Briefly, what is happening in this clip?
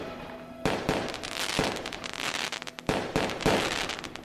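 Aerial fireworks going off: a string of sharp bangs, some in quick succession, with crackling between them.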